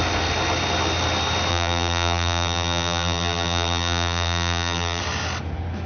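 Power tool running steadily for about six seconds with a high motor whine, spinning out a small bolt under the car.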